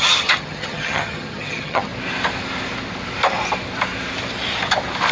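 Close handling noise: a seatbelt being pulled across in a car's back seat, with rustling and a few sharp clicks and knocks, over a faint steady hum.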